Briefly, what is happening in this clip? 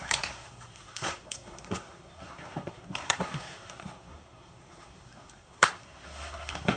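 Irregular clicks and knocks of plastic cordless drills being handled, picked up and set down.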